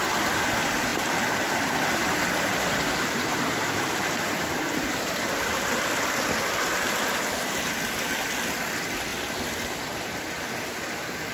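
A small mountain creek running and splashing over rocks in a steady rush of water, easing a little near the end.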